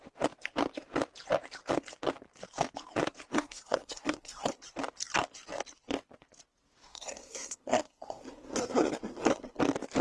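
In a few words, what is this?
ice chewing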